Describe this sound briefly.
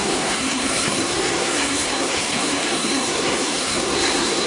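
Jet turbine running nearby.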